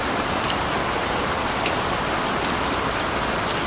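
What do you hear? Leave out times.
Steady rain falling: a dense, even hiss with many small drop ticks scattered through it.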